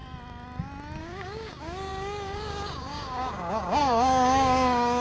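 Two-stroke OS Max glow engine of a 1:8 scale Graupner Impuls 3000 nitro buggy buzzing at high revs, its pitch rising and dipping with the throttle and growing louder as the buggy nears and slides through the sand.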